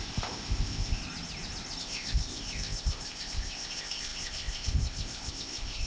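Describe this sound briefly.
Pond-side outdoor ambience.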